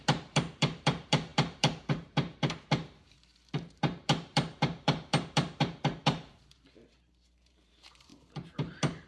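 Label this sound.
hammer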